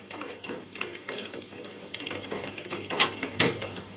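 Hand screwdriver turning the screw that holds an expansion card's bracket in a PC case: a run of small irregular clicks and ticks, with a few louder ones about three seconds in.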